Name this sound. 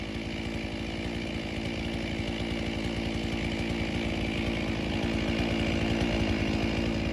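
chainsaw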